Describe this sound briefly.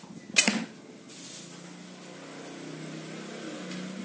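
A shot from a 40-pound Turkish-type bow made by Antelope Bow.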